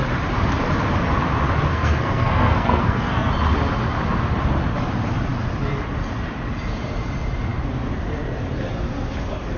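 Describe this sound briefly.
City street ambience.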